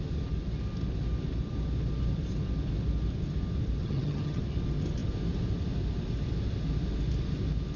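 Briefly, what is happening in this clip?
Steady cabin noise inside an Embraer 190 airliner on its descent to land: the engines and rushing airflow make a deep, even rumble.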